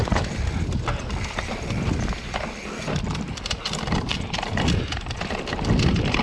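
Mountain bike riding fast down a rough dirt and rock trail: tyres rumbling over the ground under a steady low rumble, with frequent rattling knocks and clicks from the bike as it bounces over bumps.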